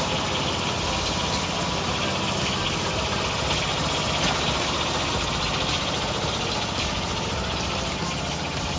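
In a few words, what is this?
tractor engine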